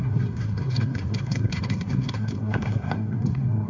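Small metal clicks and light rattling of bolt, washer and bracket hardware being handled and screwed in by hand on a tow-hitch license plate mount, over a steady low hum.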